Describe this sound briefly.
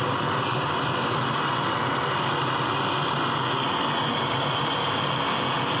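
Handheld gas blowtorch burning with a steady loud hiss, its flame held into a wood stove's firebox to light the firewood.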